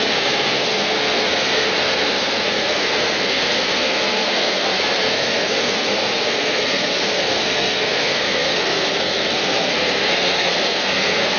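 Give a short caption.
Jet airliner engines running steadily, a constant, even rushing noise with no rise or fall.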